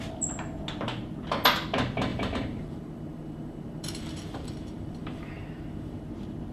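Metal belt buckle clinking and jingling with clothes rustling as trousers are undone and pulled down, a quick run of clinks over about two seconds, then a fainter rattle later. A steady low hum runs underneath.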